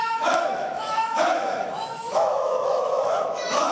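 A large group of soldiers' voices chanting loudly in unison in a large hall, in drawn-out phrases of about a second each.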